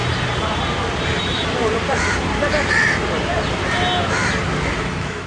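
Riverside ambience: crows cawing several times over a steady low engine hum, with indistinct distant voices.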